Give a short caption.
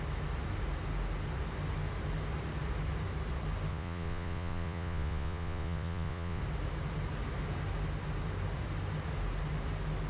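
Steady flight-deck noise of an Airbus A319 descending at idle thrust: an unchanging rush of air over the cockpit, heaviest in a low rumble with a hiss above it.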